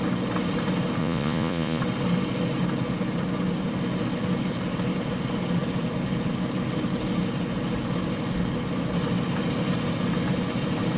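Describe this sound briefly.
Metal lathe running steadily, with its cutting tool turning down the outside of a bushing held on an expanding arbor.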